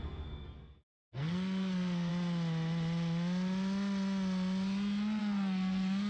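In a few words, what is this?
chainsaw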